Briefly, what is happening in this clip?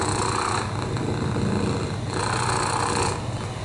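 Domestic cat purring steadily.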